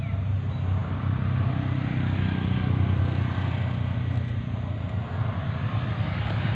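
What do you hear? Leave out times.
A steady, low engine drone that holds an even level throughout.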